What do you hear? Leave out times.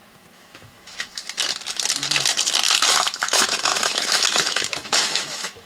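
A foil trading-card pack wrapper being torn open and crinkled by hand.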